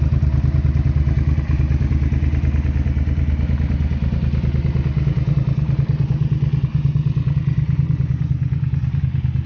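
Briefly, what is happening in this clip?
1999 Suzuki SV650's 645 cc 90-degree V-twin idling steadily through an Arrow aftermarket exhaust.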